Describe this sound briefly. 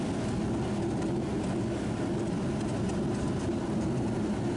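Single-engine light aircraft's piston engine and propeller running steadily at low power, heard from inside the cockpit as the plane rolls along the runway after landing.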